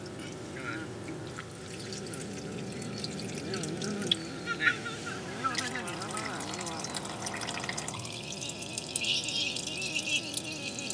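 Water pouring in a thin stream into a divided hot pot of steaming broth, trickling and splashing into the liquid.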